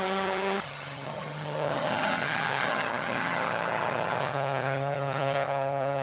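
Rally car engines at high revs, the sound jumping to another car about half a second in. The Subaru Impreza rally car's engine drops and climbs in pitch, then holds a steady high note for the last few seconds.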